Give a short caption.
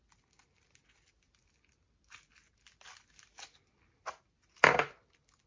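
Floam slime, a slime packed with tiny foam beads, squeezed and kneaded by hand, giving a fine crackling and popping.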